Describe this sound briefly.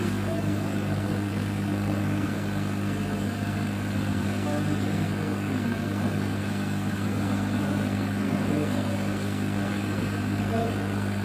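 Handheld hot air gun blowing steadily on a motherboard's BIOS chip, a constant low motor hum under rushing air, heating the chip's solder so it can be lifted off with tweezers.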